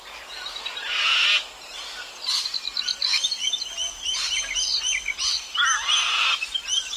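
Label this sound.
cockatoo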